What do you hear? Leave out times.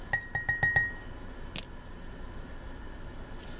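Steady hum of room air conditioners.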